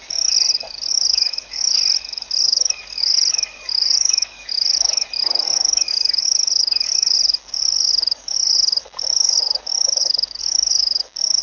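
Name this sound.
insect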